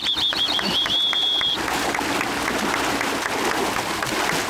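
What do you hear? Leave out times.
Open-sea water splashing and rushing as a swimmer swims front crawl beside a boat.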